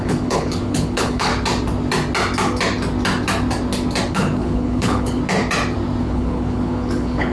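A fork clinking against a glass bowl as it beats pancake batter, in quick light clicks about four a second, stopping about five and a half seconds in; one more click near the end.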